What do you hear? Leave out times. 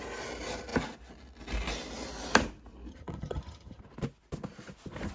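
Packaging being handled and slid about during unboxing.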